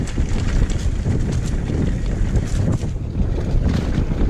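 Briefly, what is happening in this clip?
Wind buffeting the bike-mounted camera's microphone over the rumble and rattle of a mountain bike rolling fast down a dirt singletrack, with a few sharp knocks from the bike over bumps.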